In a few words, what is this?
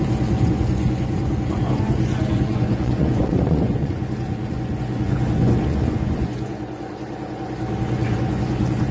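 boat engine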